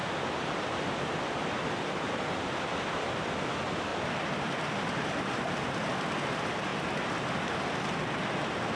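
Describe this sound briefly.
Steady, dense rush of flowing water.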